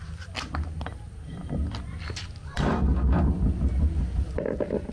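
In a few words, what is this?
stone striking shells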